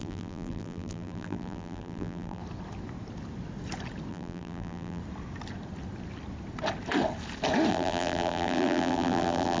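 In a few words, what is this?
RC boat motor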